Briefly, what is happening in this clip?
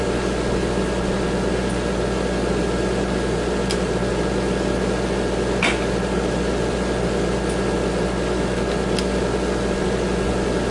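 Steady hum of a running kitchen appliance, with a few faint clicks scattered through it.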